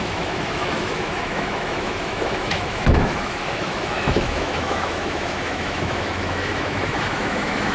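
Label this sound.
car door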